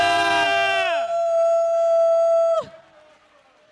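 Audience giving loud, long whooping cheers: several voices glide up in pitch and hold, the last one cutting off sharply about two and a half seconds in, leaving faint crowd noise.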